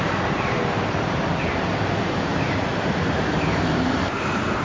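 Steady city street traffic noise, a constant wash of cars going by, with a faint short falling chirp repeating about once a second.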